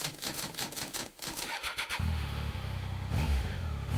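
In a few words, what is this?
motorcycle engine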